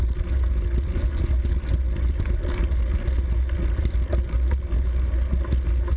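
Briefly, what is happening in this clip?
Steady low rumble of a bike riding over a bumpy grass trail, with wind buffeting the bike-mounted camera's microphone and a few faint knocks.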